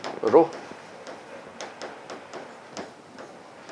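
Chalk writing on a chalkboard: faint, irregular ticks and taps as the chalk strikes and drags across the board.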